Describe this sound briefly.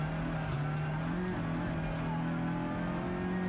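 Rally car engine heard from inside the cockpit at full competition pace.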